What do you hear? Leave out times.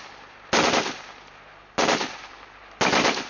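Military rifles firing single shots from a line of prone shooters.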